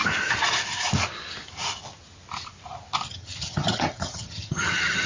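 Small scissors snipping through a cotton wick: a few faint, crisp crunching cuts and light clicks.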